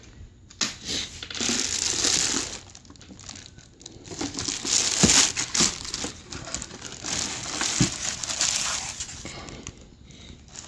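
Clear plastic wrapping crinkling in irregular bursts as a light panel is pulled out of it, with a couple of short knocks.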